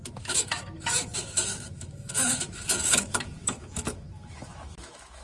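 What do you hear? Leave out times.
A few sharp clicks and knocks.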